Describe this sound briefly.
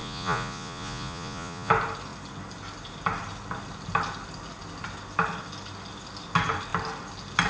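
Raisins, cashews and whole spices frying in a pan of oil with a steady sizzle. A wooden spatula knocks and scrapes against the pan and a ceramic plate at irregular moments as the fried raisins and cashews are scooped out.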